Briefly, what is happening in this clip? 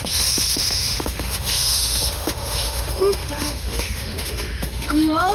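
Shop background: a low steady hum with scattered light taps of footsteps.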